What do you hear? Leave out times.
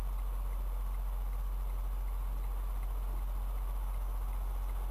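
Steady low drone of a Detroit DD15 diesel engine running in a Freightliner Cascadia, heard from inside the cab.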